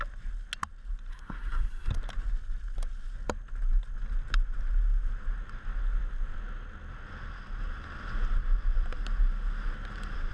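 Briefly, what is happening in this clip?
Downhill mountain bike ridden fast down a wet dirt trail: wind buffets the helmet-mounted camera's microphone with a heavy, uneven rumble over the hiss of the tyres, and sharp knocks and rattles from the bike come through now and then as it hits bumps.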